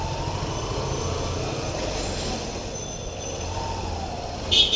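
Hero Hunk single-cylinder motorcycle engine running at low speed in street traffic, a steady rumble whose pitch rises and falls. Near the end, two short, loud, shrill blasts.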